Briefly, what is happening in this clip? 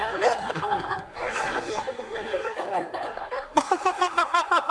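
Laughter at a joke.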